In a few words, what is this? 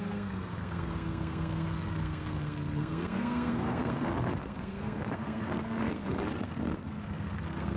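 snowmobile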